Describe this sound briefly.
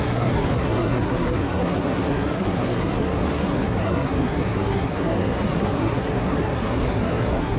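Steady rush of whitewater: a river pouring over a low dam spillway and churning through rocky rapids.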